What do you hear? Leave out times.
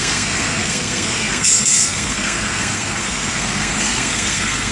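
Spiral-spring processing machine with a rotating abrasive drum, running steadily with a low hum. A few sharp metallic clinks, about four, ring out as the steel springs drop into the wire basket.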